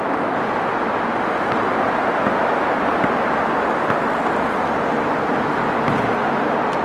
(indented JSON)
{
  "title": "대한민국 서울특별시 서초구 우면동 - Yangjaecheon Basketball Court",
  "date": "2019-10-04 20:02:00",
  "description": "A person practising basketball alone at the Basketball court, nearby Yangjaechon.\nStream flowing, basketball bouncing, nice reflection.\n양재천 주변 농구장에서 농구공을 연습하는 사람의 소리.",
  "latitude": "37.46",
  "longitude": "127.03",
  "altitude": "25",
  "timezone": "Asia/Seoul"
}